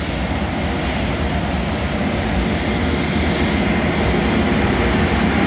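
Freight train hauled by an electric locomotive passing on a nearby track, a steady rumble of wheels and wagons that slowly grows louder.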